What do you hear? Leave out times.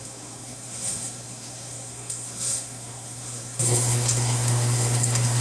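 A drinking fountain with a steady low hum.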